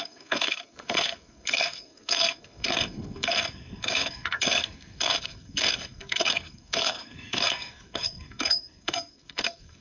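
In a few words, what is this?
pick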